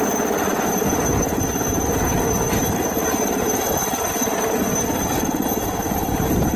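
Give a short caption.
Indian Coast Guard Chetak (Alouette III) helicopter hovering close by: a continuous rotor noise with a steady high-pitched turbine whine over it.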